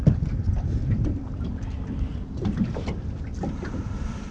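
Wind on the microphone and water lapping against the hull of a small fishing boat, a steady low rumble, with scattered light clicks and knocks of fishing pliers and a landing net being handled on the deck; one louder knock near the start and another near the end.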